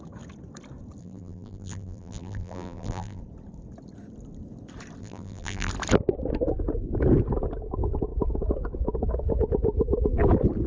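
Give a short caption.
Water lapping and sloshing against a small wooden outrigger boat while a fishing line is hauled in by hand.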